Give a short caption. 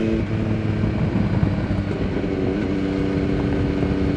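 MV Agusta Dragster 800 RR's three-cylinder engine through a Fresco Trio Corse aftermarket exhaust with the dB-killer fitted, heard from the rider's seat at speed. It pulls briefly.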